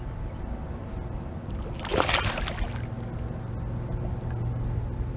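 A splash on the water's surface at a topwater bass lure, about two seconds in and lasting under a second. A steady low hum runs underneath.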